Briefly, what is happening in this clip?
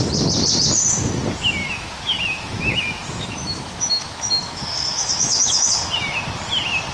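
Wild birds singing in trees: a run of short chirps.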